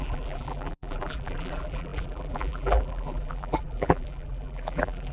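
Close-miked eating sounds: chewing and wet lip-smacking over a mouthful of chicken curry and rice, heard as a string of short, irregular clicks and smacks.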